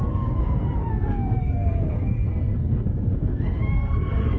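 Wind buffeting the microphone on a moving roller coaster, a steady low rush. Over it, riders give long high cries that slide down in pitch, one at the start and another near the end.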